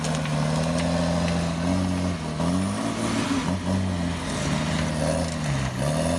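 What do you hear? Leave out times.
Diesel engine of a Tigercat 635D six-wheel skidder working under load, its pitch rising and falling over and over as it pushes slash with its blade. Heard from inside the cab of another machine.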